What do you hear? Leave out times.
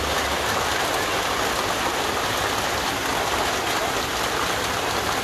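Heavy rain pouring down steadily onto open grass, an even hiss of rainfall.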